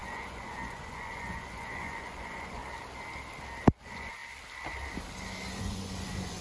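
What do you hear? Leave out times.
A frog chorus croaking steadily in a dense, pulsing mass of calls, as after heavy monsoon rain.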